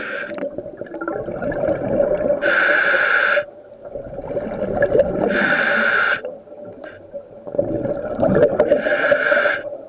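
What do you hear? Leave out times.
Scuba diver breathing through the regulator of a full-face dive mask.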